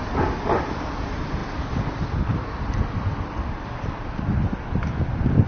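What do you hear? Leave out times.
Street traffic: a car passing.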